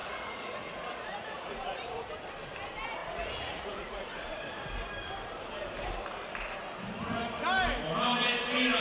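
Many voices in a sports hall, with people talking and shouting from around the mat. The shouts grow louder and higher near the end, then the sound fades out.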